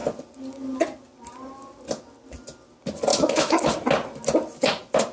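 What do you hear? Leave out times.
Chickens pecking at bones on a tile floor: the beaks and claws make sharp clicks, with soft clucking.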